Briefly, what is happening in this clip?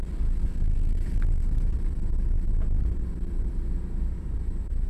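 Car driving at low, steady speed, heard from inside the cabin: a heavy, continuous low rumble of engine and tyres on a rough road.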